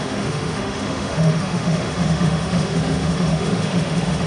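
Mini-lathe driven by a 1 hp sewing-machine servo motor running, its 5-inch chuck spinning pipe: a steady motor-and-drive hum that grows a little louder about one and a half seconds in.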